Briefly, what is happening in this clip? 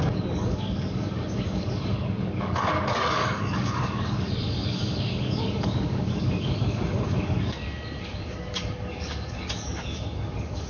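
Outdoor village ambience with a bird chirping repeatedly in short, evenly spaced calls, scattered small clicks and a low rumble in the background.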